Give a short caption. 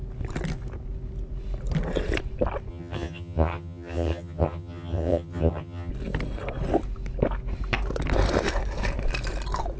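Thin shells of clear ice being bitten and chewed: a long run of crisp crunches and cracks, over a steady low hum.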